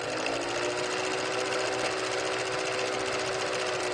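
Film projector running: a fast, even mechanical clatter over a steady motor hum, the hum rising a little in pitch in the first half second as it comes up to speed.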